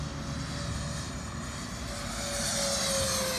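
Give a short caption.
Twin 80 mm electric ducted fans of a Freewing F-14 Tomcat model jet whining on a low pass.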